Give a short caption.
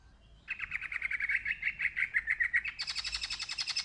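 Caged male cucak ijo (green leafbird) singing loud, fast 'tembakan' bursts of rough-toned rattling notes. It sings three long bouts with short pauses between them.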